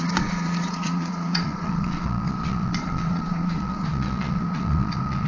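Fortress 1-gallon ultra-quiet oil-free air compressor running with a steady low hum and a faint thin high tone above it. A few faint light clicks come and go.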